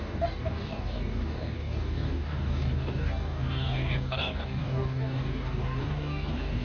sunday afternoon, walk along the so called flowmarkt, a recently established second hand market. significant for the ongoing change of this quarter.
Berlin, Germany